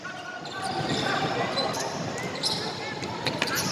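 Basketball being dribbled on a wooden gym floor during play, with voices in the background.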